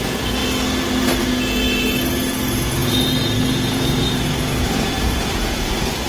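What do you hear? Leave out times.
iRobot Roomba i4 robot vacuum running, a steady motor hum with a few faint ticks as it moves about.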